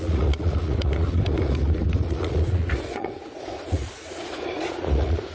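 Wind buffeting the microphone in gusts, strongest in the first half, with a few sharp knocks from handling.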